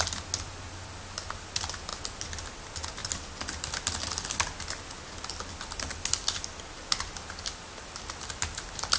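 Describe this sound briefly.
Typing on a computer keyboard: a run of irregular key clicks, with a low steady hum underneath.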